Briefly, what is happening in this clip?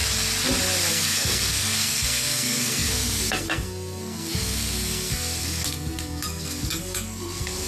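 Minced pork, sliced Chinese sausage and garlic sizzling in hot oil in an aluminium wok, stirred continuously with a spatula that scrapes and clacks against the pan.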